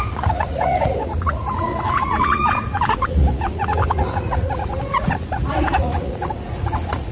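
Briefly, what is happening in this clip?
Guinea pigs making short squeaking, chirping calls over quick pattering and rustling as they scurry over artificial turf.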